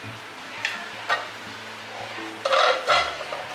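Cut garlic and onion being put into a nonstick cooking pot: a couple of light taps, then a louder clatter of pieces and utensil against the pot about two and a half seconds in. Near the end a fast, even ticking starts.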